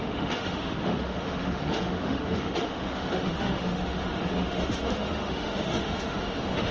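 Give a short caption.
Passenger train coaches rolling past close alongside: a steady rumble of wheels on the rails.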